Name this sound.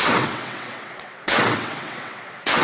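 rifle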